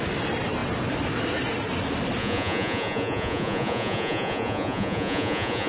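Double-stack intermodal freight train rolling past at close range: the steady, loud noise of steel wheels running on the rails under loaded well cars.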